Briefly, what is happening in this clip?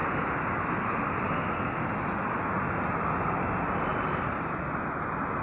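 Steady road traffic noise: cars and vans passing on a busy street, a continuous rumble and tyre hiss with no breaks.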